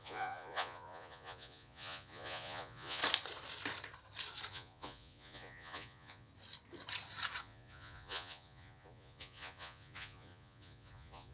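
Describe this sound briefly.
Litter of newborn puppies nursing and squirming against their mother on their bedding: irregular rustling and crackling clicks, coming in clusters.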